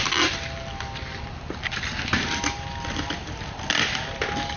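Crunching, crackling handling noise from a cardboard carton being worked open by hand. It comes in two louder bursts, one at the start and one about four seconds in, with lighter rustling between.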